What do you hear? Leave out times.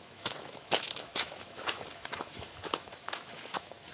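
Footsteps crunching along a dirt path strewn with dry leaves, as a series of irregular short clicks.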